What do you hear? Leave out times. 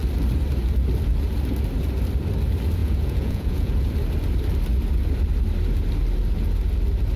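Low, steady rumble of engine and tyre noise, heard from inside the cabin of a vehicle driving on a wet road.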